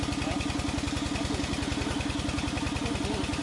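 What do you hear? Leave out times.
Band sawmill running steadily with a low, even hum as a long timber is fed through the blade.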